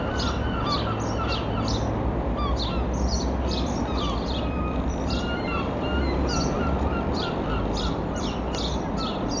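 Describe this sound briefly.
Small birds chirping rapidly and continuously over the low, steady drone of a light aircraft's propeller engine passing overhead.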